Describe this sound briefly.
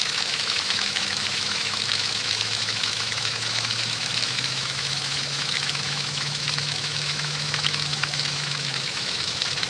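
Steady crackling hiss of outdoor ambience.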